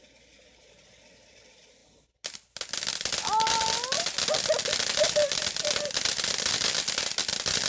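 Ground fountain firework crackling, a loud, dense run of rapid pops that sets in suddenly about two seconds in and keeps going. Before that there is only a faint hiss.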